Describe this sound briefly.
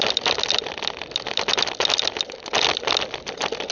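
Mountain bike rolling downhill over gravel and rocky dirt, its tyres crunching and the bike rattling in quick clatters over the bumps.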